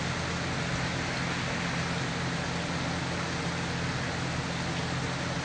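Heavy rain falling steadily, an even hiss of rain on the ground, gravel and foliage, with a low steady hum underneath.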